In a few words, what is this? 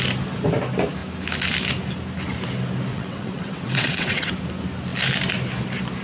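vegetable cutting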